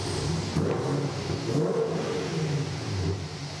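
Sixth-generation Chevrolet Camaro's cammed V8 idling, then revved once: the pitch rises about one and a half seconds in and settles back to idle about a second later.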